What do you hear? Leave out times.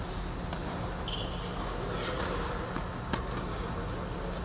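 Tennis rally: sharp pops of a racket hitting the ball.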